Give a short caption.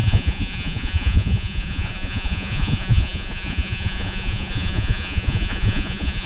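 Mountain bike descending a rough, rocky mountain trail: a steady, loud rumble and rattle of tyres and bike over stones.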